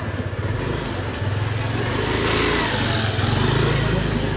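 Motor scooter engine running as it rides past close by, getting louder to a peak about three and a half seconds in.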